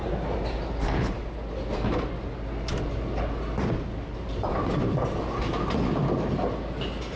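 Bowling alley din: a steady rumble of balls rolling down the lanes, broken by four sharp knocks and clatters in the first half, from pins and balls striking.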